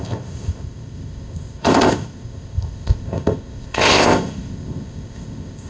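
Two short clattering noises about two seconds apart, the second louder and longer, with a few faint clicks between them.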